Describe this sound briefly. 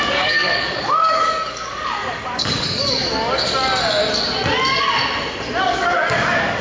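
Sounds of a basketball game in a gymnasium: a basketball dribbled on the hardwood court, with indistinct voices of players, coaches and spectators echoing through the hall.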